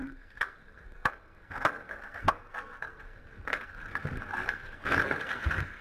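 The dead hybrid poplar's trunk cracks several times, with sharp single snaps, as the cut top breaks away, then the top crashes to the ground about four and a half seconds in.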